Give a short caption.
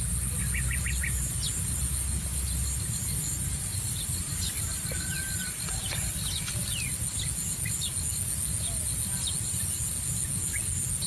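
Distant chickens clucking, with a rooster crowing now and then, over a steady high-pitched pulsing drone and a low rumble.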